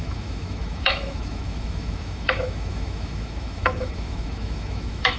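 Four sharp, evenly spaced ticks, about one every one and a half seconds, each with a brief ring, over faint background hiss.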